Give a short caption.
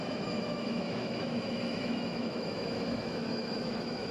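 London Underground Northern line 1995 Stock train rumbling through the tunnel and into the station.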